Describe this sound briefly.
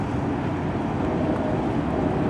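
Railcars rolling past on the track: a steady rumble and rush of wheels on rail with no breaks.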